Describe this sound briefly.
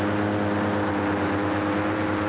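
Small aircraft's piston engine and propeller running steadily, its pitch sagging and rising as the throttle is worked.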